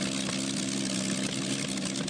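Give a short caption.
Allison V-1710, a liquid-cooled, supercharged 28-litre V12 aero engine, running steadily on a trailer-mounted test stand, its speed holding even.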